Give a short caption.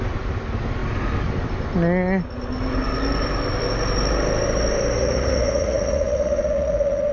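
Motorcycle being ridden, its engine running under a heavy wind rumble on the microphone.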